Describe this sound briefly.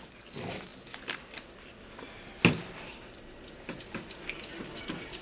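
Heavy-duty immersion (stick) blender running steadily in a bucket of liquid soap mixture.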